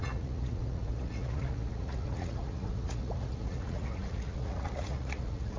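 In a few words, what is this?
hum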